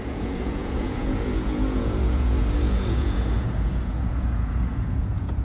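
Car engine and road rumble heard from inside the cabin of a moving car. A pitched engine drone swells to its loudest around the middle and then fades.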